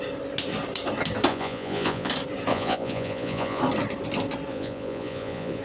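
Metal cooking vessels clinking and clattering as they are handled on a gas stove: a run of sharp clinks over the first three seconds, the loudest with a brief metallic ring, then only quieter handling over a faint steady hum.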